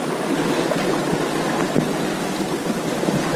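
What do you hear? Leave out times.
Steady wash of sea waves.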